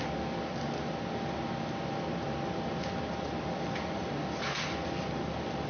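Short scrapes and rustles from hand-stitching a broom in a hand press, twine and broomcorn being handled, over a steady room hum with a faint steady tone. The loudest is a brief hiss about four and a half seconds in, with a smaller one a second and a half later.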